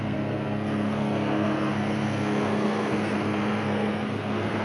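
Motorboat engine running steadily at speed, with a low hum under a constant rush of wind and water.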